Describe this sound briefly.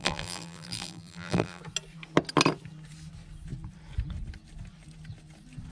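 Metallic clicking and handling knocks as the leak-down tester's adapter is unscrewed from a cylinder of a Ford Transit 2.4 TDCi diesel engine.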